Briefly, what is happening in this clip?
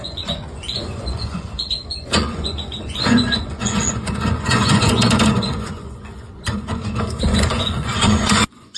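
Canaries chirping and calling with short high chirps throughout.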